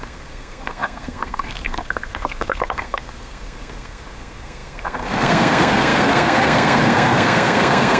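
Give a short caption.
River water rushing over rocks in a rapid.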